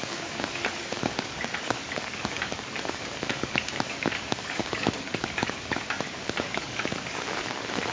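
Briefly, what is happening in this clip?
Heavy cyclone rain falling on leaves and wet ground: a dense, even hiss packed with the patter of countless drops.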